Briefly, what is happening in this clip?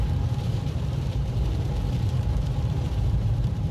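Renault Mégane's engine heard from inside the cabin while lapping a wet track.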